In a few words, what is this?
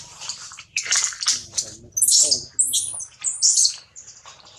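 baby monkey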